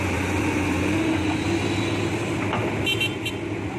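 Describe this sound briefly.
Hydraulic excavator's diesel engine running steadily under load as it dumps soil into a dump truck and swings.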